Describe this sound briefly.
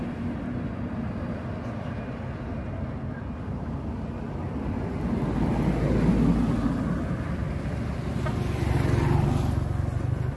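Road traffic on a hill road: the engines of several passing vehicles swell and fade one after another.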